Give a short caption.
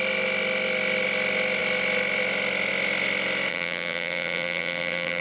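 Portable electric tyre-inflator compressor running steadily, pumping up a coilover air-suspension bag toward about 80 psi so that its sleeve rolls over. Its pitch sinks slightly as the pressure builds.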